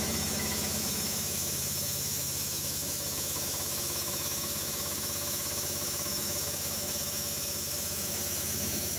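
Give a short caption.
DACK SMP 13/85 band sawmill running unloaded at full throttle: the petrol engine at maximum revs drives the band blade at full speed through the freshly tensioned drive belt. A steady engine drone with a high hiss over it, unchanging throughout.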